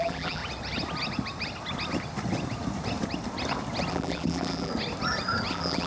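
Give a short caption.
Outdoor yard ambience of many small birds chirping continuously in quick short notes, with faint scuffs and knocks of movement on dirt.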